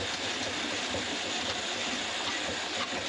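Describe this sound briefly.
Electric drain-cleaning machine running steadily with its spinning snake cable fed into a kitchen sink drain to clear a grease clog.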